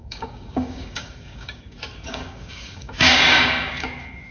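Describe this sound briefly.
Safety wire pliers twisting two strands of wire together: faint clicking of the spinning mechanism.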